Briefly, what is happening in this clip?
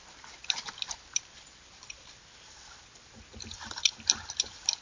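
Feet and paws crunching through dry fallen leaves.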